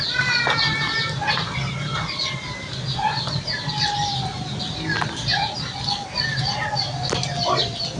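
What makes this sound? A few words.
bird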